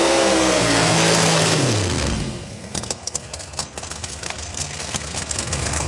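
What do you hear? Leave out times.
Pro Nitrous drag-race V8 engines: a burnout with the engine revving up and down.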